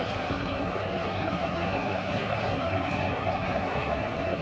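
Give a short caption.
Tractor-driven wheat thresher running at speed: a steady, loud mechanical drone with a dense rushing noise over it as the threshing drum and fan work.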